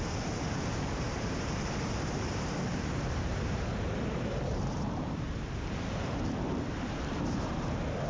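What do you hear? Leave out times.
Loud, steady wind rushing over a GoPro camera's microphone in wingsuit freefall, a dense buffeting noise heaviest in the low end.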